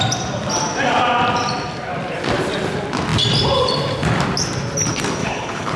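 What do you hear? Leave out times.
Basketball game in a gym: a ball bouncing on the hardwood, short high sneaker squeaks and players shouting, echoing in the hall.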